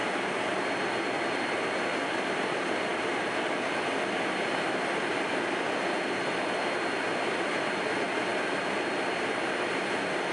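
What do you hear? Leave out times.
Steady cockpit noise of an Embraer Phenom 100 light jet in its climb: the twin Pratt & Whitney PW617F turbofans running under a constant rush of air, with a faint high whine held steady throughout.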